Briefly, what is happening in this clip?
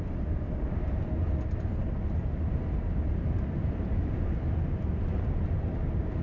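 Scania R580's V8 diesel engine and tyre and road noise heard from inside the cab of the laden truck as it drives along: a steady, deep drone.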